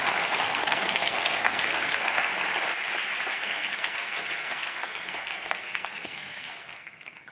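Audience applauding at the close of a panel discussion: steady clapping that gradually weakens after about three seconds and fades out near the end.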